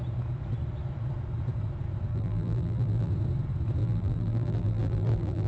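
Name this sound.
rumble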